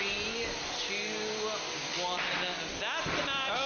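Voices carrying on a countdown over the final seconds of a 3 lb combat robot fight, rising near the end, with a few sharp knocks from the robots hitting each other.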